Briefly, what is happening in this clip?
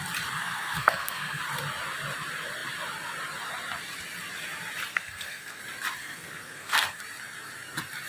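Footsteps on a leaf-littered forest trail, with scattered sharp snaps of twigs and leaves and some dull thuds, over a steady high hiss of forest background.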